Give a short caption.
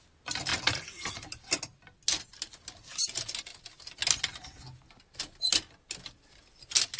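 Clothes hangers in a closet being handled, clicking and rattling against each other and the rail in irregular clusters of sharp clacks, with short pauses between clusters.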